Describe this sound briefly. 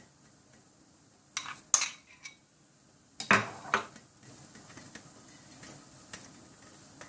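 Metal spoon clinking and scraping against a stainless steel plate as mashed potato filling is spread on bread.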